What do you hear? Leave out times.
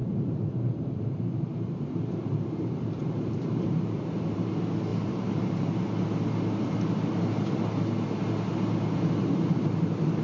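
Twin-engine F-15J fighter taking off on full afterburner, its two F100 turbofans making a loud, continuous jet roar.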